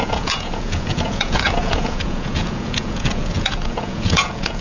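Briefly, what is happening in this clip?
Corn kernels being pried off the cob by gloved hands, giving irregular clicks and cracks over a steady low rumble.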